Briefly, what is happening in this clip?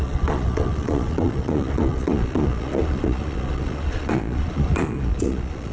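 Shoemaker's hammer tapping a glued leather sole onto a shoe, pressing it down to bond.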